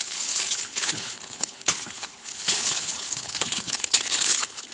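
Plastic bags and food packaging crinkling and rustling as hands rummage through a dumpster, with many sharp crackles and clicks throughout.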